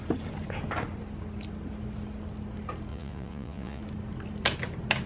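Steady low electrical hum, with a few sharp clicks and knocks near the end as the solar panel and its cord are handled.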